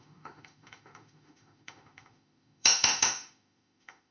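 Spoon beating thick besan batter in a bowl: light, irregular clicks of the spoon against the bowl, with a louder clattering burst about three seconds in.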